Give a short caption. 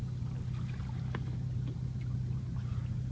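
A boat's outboard engine running steadily, a constant low hum, with a few faint ticks over it.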